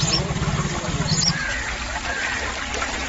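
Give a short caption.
River water trickling and lapping at the sandy bank.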